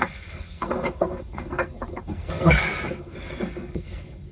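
Tongue-and-groove pliers clicking, knocking and scraping against a stuck metal hose fitting as it is wrenched: a scattered run of small clicks, with a louder rasping noise a little past halfway.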